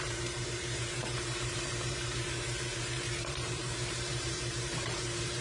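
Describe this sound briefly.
Diced peppers, onion and celery sizzling in hot olive oil in a stainless pan as raw plant-based ground meat goes in, with a few sharp clicks over a steady low hum.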